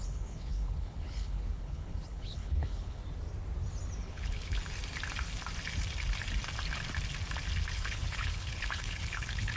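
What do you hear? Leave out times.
Mint and onion pakoras deep-frying in hot oil.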